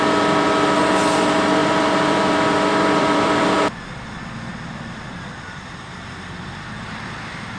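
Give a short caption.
Forage-harvesting machinery running steadily, a mechanical hum with several whining tones held through each stretch.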